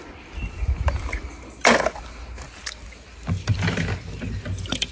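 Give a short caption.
Water splashing and dripping, with irregular clicks and knocks of small die-cast toy cars being handled.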